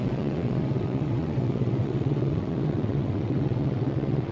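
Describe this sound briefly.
Steady street traffic noise from motorbike engines and tyres on the road.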